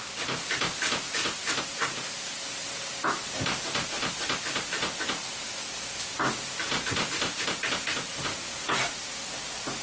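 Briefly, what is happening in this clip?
Kitchen prep at a counter: irregular clicks and knocks of utensils on the work surface, some in quick runs, with a few louder knocks.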